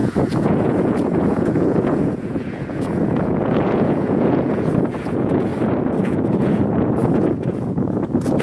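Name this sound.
wind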